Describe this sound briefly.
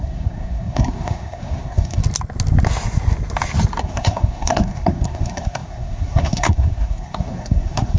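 Kayak moving on a lake: water lapping and paddling noise.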